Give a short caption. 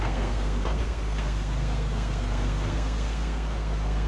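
New Holland wheeled excavator's diesel engine running steadily under hydraulic load, heard from inside the cab, over the rush of water pouring through a breached beaver dam.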